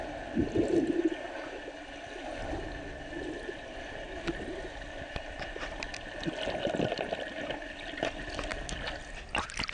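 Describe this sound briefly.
Water gurgling and rushing as heard underwater, muffled and uneven, with surges as the swimmer pulls through the water.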